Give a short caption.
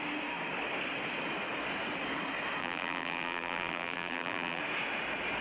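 Freight train wagons rolling past on curved track: a steady, continuous rumble of wheels on rail.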